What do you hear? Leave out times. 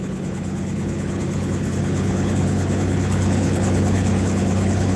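Helicopter running steadily overhead.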